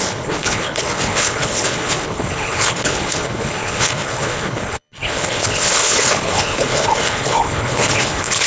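Coconut palm leaf strips rustling and crackling faintly as they are woven and bent by hand, with scattered small clicks that grow busier near the end.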